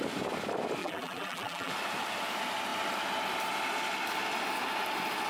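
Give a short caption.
Manitex boom truck's diesel engine running steadily while the crane works.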